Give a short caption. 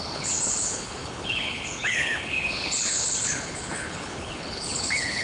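Several songbirds singing at once.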